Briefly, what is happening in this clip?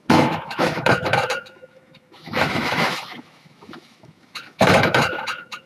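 Kittens playing close to the microphone: a string of short rustling knocks and clicks, about six bouts in all.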